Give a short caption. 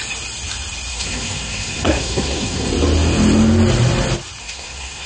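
Slices of pork sizzling on a hot round grill plate, a steady hiss, with a few sharp clicks of metal tongs against the plate.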